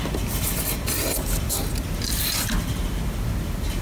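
Felt-tip marker scraping across paper as a plastic compass swings it around in an arc, with the plastic rubbing and a light click about two-thirds of the way through.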